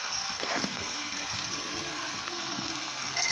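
Chicken frying dry in a kadai with masala and salt, a faint steady sizzle. A few light knocks come through it, the sharpest near the end.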